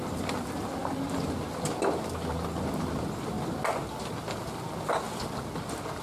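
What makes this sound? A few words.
rain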